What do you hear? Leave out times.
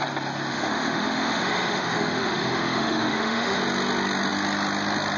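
ATV (quad bike) engine: after a short silence it is heard faintly, fades.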